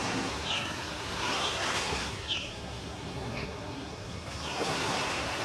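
Osprey calling: a series of short, high, falling whistles, about one a second, over the steady wash of gentle surf.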